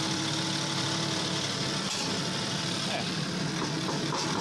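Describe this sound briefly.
Compact tractor's engine running steadily while its front-loader grapple carries a log, with scattered sharp knocks.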